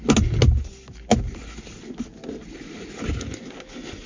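Shift boot and its trim surround being pressed and clipped back into a car's center console, with three sharp clicks in the first second and a half, then soft rustling of hands on the boot.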